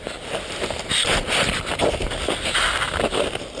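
Footsteps crunching on snow, with uneven rustling and crunching and one louder crunch about a second in.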